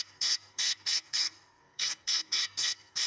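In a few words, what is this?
diesel engine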